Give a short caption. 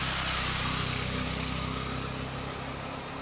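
Cars passing one at a time on a road, each pass swelling and fading with tyre noise.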